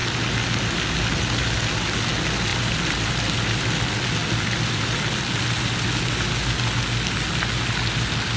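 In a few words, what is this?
ambient noise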